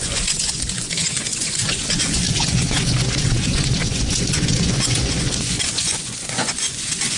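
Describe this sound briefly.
Eggs frying in oil on a hot flat-top griddle.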